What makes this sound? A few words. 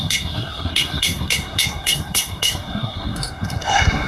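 hammer strikes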